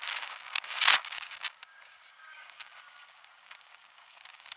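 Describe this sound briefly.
Metal clinking and rattling from an engine hung on a hoist chain as it is handled.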